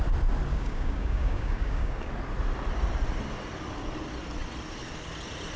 Van Woustraat, Amsterdam, Nederland - Oversteek momentje / Crossing moment
(description in English below)
Het is oppassen geblazen op de drukke van Woustraat. Deze straat steek je niet zomaar over, zeker niet met kinderen. Om aan de andere kant van de wijk te komen, kun je niet om dit oversteekmomentje heen. De rust keert vrij snel terug zodra dit punt gepasseerd is. Dan keert de rust weer terug.
You have to watch out while you are at the van Woustraat. This street you don't cross just at random, especially not with children. To get to the other part of the neighbourhood, you're forced to cross this street. The peace returns quite quickly once this point is passed and the tranquility of the neighbourhood returns.
Amsterdam, The Netherlands, 10 September